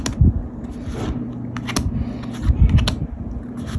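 A stack of Topps baseball cards being flipped through one at a time: card stock sliding over the stack with soft rustles and a sharp click now and then as each card snaps past.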